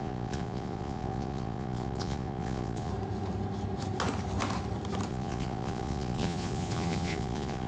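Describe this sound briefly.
A small cardboard box being handled and opened by hand: a few sharp taps and clicks.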